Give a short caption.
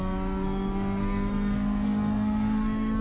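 Acura RSX-S race car's four-cylinder engine, heard from inside the stripped cabin, pulling hard down a straight in one gear. Its note rises slowly and evenly without a shift.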